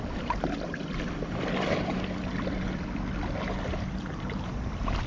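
Water lapping gently in the shallows at a pebbly lake shore, a steady wash with a few light ticks and a faint low hum in the middle.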